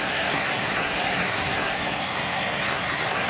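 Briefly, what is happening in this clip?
Steady rain falling, an even hiss of rain on surfaces with a few louder individual drops.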